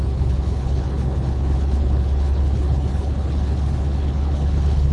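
Car driving along a highway: steady low rumble of engine and tyres on the road.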